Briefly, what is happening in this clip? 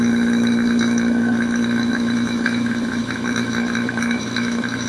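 Old Marvac rotary vane vacuum pump running steadily, a steady hum with an even pulsing beneath it, as it pulls a vacuum on a sealed jar of water.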